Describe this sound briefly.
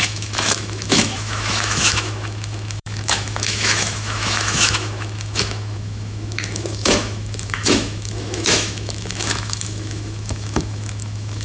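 Red slime mixed with foam beads being squeezed, folded and stretched by hand.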